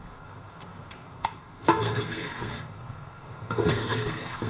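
Slotted metal spoon stirring ground spinach in a large aluminium pot: a few light clinks, a sharp knock against the pot about two seconds in, and two spells of scraping against the pot's bottom and sides.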